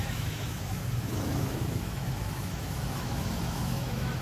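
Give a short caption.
City street traffic.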